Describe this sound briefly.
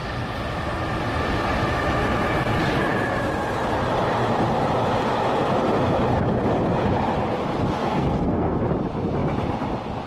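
EF210 electric locomotive and its train of container wagons passing through at speed.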